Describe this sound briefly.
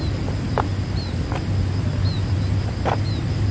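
Outdoor nature ambience: a steady low rumble under a steady high insect drone.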